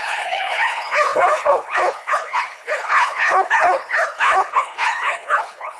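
A pack of hunting dogs barking and yelping over one another in a rapid, continuous string of barks.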